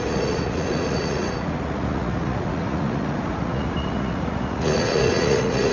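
Black desk telephone's bell ringing twice, each ring about a second and a half long, with a pause of about three seconds between them.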